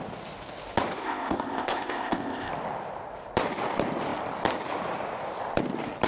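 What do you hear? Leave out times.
Brothers 'Saturday Night Special' 36-shot fireworks cake firing flaming balls with reports.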